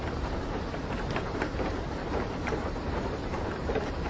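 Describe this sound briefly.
Steady rain falling: an even hiss with many small, scattered drop ticks.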